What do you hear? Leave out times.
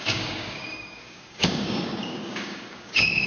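Heavy foot stamps on a hard studio floor as a martial artist steps through a Xing Yi form.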